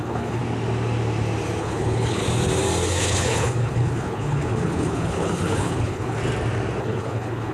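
A cloth rubbing along a toner cartridge roller: a brief scrubbing hiss about two and a half to three and a half seconds in, with a smaller one a few seconds later, over a steady low hum.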